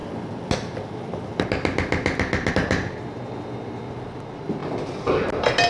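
Cooking utensils knocking against a pot of thick sauce: one tap about half a second in, then a quick run of about a dozen light taps, like a spoon being rapped on the rim to shake off sauce, and a softer scrape with a couple of knocks near the end.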